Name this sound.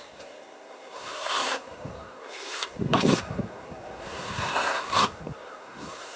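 plastering float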